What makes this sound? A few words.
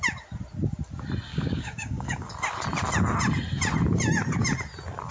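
birds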